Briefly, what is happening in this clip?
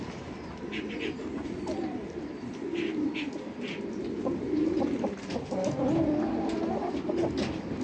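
Low, coo-like domestic bird calls going on throughout.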